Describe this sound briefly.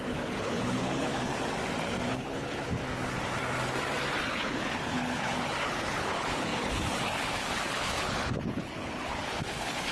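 Traffic on a snow-covered road in a snowstorm: cars passing through slush, each swelling and fading as a rush of tyre noise.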